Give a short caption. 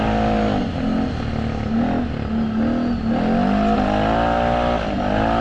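Racing ATV (quad) engines revving hard, the pitch climbing and dropping again and again as they accelerate, shift and back off, with more than one machine heard at once at times.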